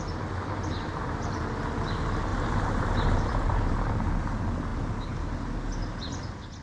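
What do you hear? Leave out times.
Rainy outdoor ambience.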